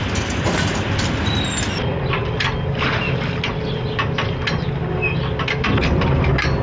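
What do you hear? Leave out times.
Steady rush of water with a few short, high bird chirps.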